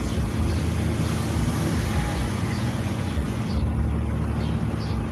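A car's engine running in slow traffic, heard from inside the cabin as a steady low hum.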